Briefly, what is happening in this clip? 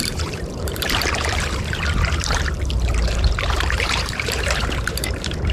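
Spinning fishing reel being cranked in several short bursts, a whirring with a steady pitch each time, over a low steady rumble and water lapping on a rocky shore.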